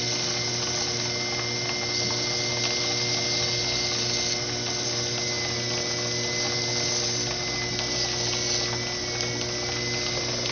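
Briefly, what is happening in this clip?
Electric potter's wheel motor starting up and running steadily, a hum with a high whine that wavers slightly now and then.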